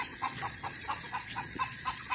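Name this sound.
animal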